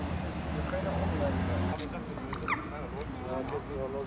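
Indistinct voices talking in the background. A low steady hum stops suddenly about two seconds in, and a short high falling squeak with a click comes soon after.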